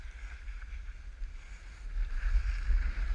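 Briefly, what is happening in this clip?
Wind buffeting a head-mounted camera's microphone during a fast straight run downhill on skis, with the hiss of the skis sliding over the snow.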